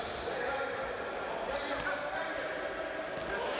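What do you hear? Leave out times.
Futsal play in a large indoor hall: the ball thudding off feet and the wooden court amid players' calls, all echoing.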